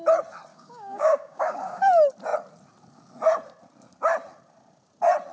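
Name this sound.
dog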